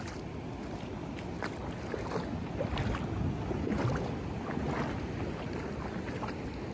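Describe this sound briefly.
Footsteps crunching irregularly on coarse coral sand over a steady wash of small waves at the shoreline, with wind on the microphone.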